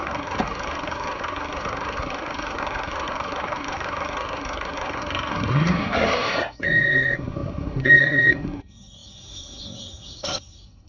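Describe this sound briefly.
Engine of a miniature DIY walking tractor running steadily with a constant drone.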